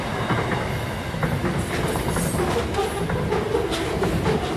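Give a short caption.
Container freight train's loaded flat wagons rolling past at close range: a steady rumble of wheels on rail, with repeated clicks and knocks as the wheels cross rail joints.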